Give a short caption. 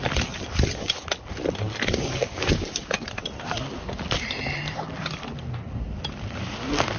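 Irregular clinks, knocks and rustling of a climber's gear against a steel lattice tower during a descent.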